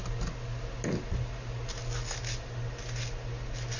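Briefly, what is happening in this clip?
Fine screwdriver and wire brush scraping and scratching at a seized metal washer in a fishing reel's spool, with two sharp knocks.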